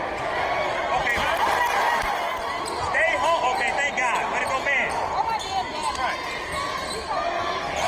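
Basketball being dribbled on a hardwood gym floor during a game, over the chatter and shouts of spectators in a large gym. A run of short, high sneaker squeaks comes about three and a half to four and a half seconds in.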